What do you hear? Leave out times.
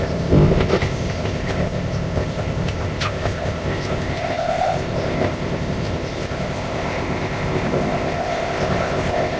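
Keihan 8000 series electric train running, heard from inside its front car: a steady rumble of wheels on rail with faint whining tones that drift slowly up and down in pitch, and an occasional click.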